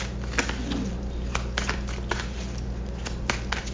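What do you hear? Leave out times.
Tarot cards being shuffled by hand: soft, irregular flicks and slaps of cards, over a steady low hum.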